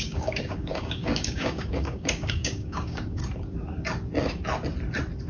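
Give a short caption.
Mouth chewing and crunching on pickle spears: a scatter of small, irregular crunches.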